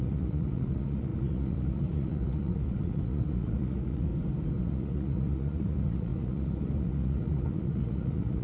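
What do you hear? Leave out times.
Steady low rumble of cabin noise inside an Airbus A319 on the ground during taxi, with its engines at low thrust. It stays even throughout.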